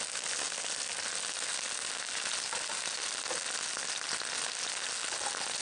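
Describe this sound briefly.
Boneless chicken thighs frying in hot oil in a wok, a steady sizzle with many fine crackling pops.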